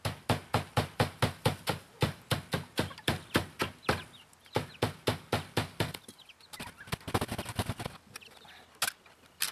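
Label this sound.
staple gun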